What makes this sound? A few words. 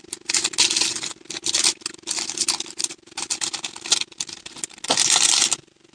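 plastic sachet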